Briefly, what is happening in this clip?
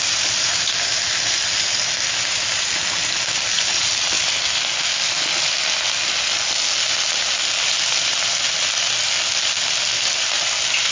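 Beef slices and green beans sizzling steadily on a hot tabletop grill pan.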